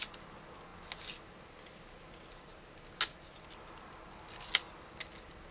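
Kitchen knife cutting through scallion stalks and leaves held in the hand, with the dying outer leaves rustling as they are stripped off: a few short, crisp snips spread out, the sharpest a little past the middle.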